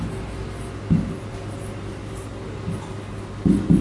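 A marker writing on a clear board: the tip rubs across the surface, with a few soft taps as strokes begin and end.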